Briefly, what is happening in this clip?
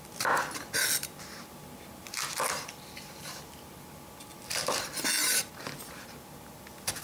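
Kitchen knife cutting the stems off shishito peppers on a wooden cutting board.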